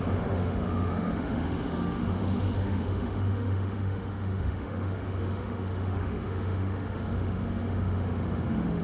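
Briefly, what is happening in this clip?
Terex RH170 front shovel mining excavator working, its engines running in a steady low drone that swells and eases as the shovel digs and swings.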